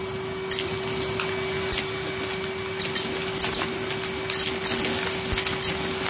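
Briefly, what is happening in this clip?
Numatic Hetty vacuum cleaner running with a steady hum while brass drawing pins are sucked up through its metal wand, clinking and rattling as they shoot through the tube. The clatter comes in bursts.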